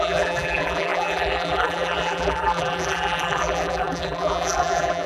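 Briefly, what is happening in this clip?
Basketball game sounds in a large gymnasium: the ball bouncing on the wooden court, with players and the bench shouting almost throughout.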